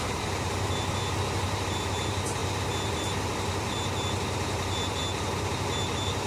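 Truck's diesel engine idling steadily at about 500 rpm, heard from inside the cab, with a faint high beep repeating about once a second.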